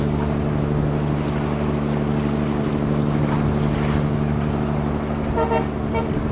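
A boat's engine running steadily at an even pitch, with a brief pitched toot about five and a half seconds in.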